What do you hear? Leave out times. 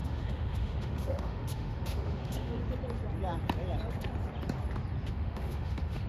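Tennis rally.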